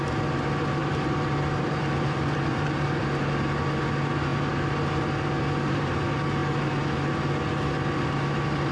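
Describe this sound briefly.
Tractor engine running at a steady, unchanging speed.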